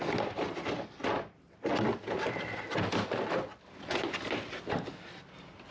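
Plastic wheel-arch liner being pushed and worked back into place by hand: a run of irregular scrapes, rustles and knocks.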